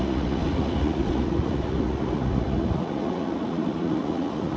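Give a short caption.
Electric rack-railway train of the Wengernalpbahn running on the line: a steady hum from the traction motors and gearing over the rumble of wheels on rail.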